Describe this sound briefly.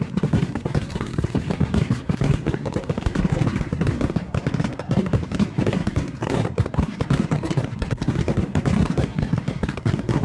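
Spanish-style mascletà: a dense, near-continuous barrage of ground-level firecrackers going off in rapid, overlapping bangs, with aerial fireworks bursting overhead.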